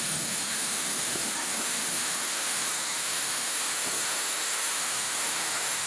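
Heavy rain: a steady hiss of a downpour falling and splashing on a wet concrete driveway.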